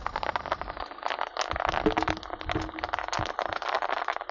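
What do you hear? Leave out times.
Car tyre rolling over a sheet of bubble wrap.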